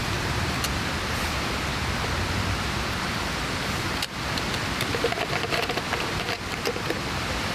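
Wood campfire burning: a steady rushing hiss with scattered small crackles. A cluster of sharp clicks comes about four and a half to six and a half seconds in.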